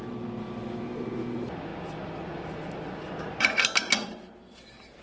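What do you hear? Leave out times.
Metal clinks and clicks of a wrench working a pipe fitting.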